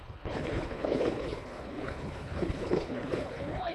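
River water and wind on the microphone from an inflatable kayak moving downstream, with faint voices in the background. The noise steps up louder about half a second in.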